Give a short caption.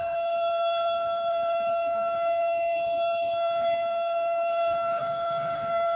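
Outdoor warning siren, the air raid type, sounding one loud, steady tone that holds without rising or falling.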